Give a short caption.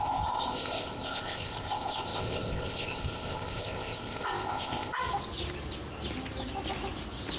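Birds calling.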